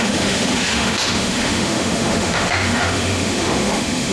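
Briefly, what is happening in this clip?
A few sharp knocks and clicks of things being handled on a desk, about five in all.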